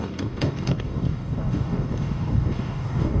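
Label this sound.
cask impact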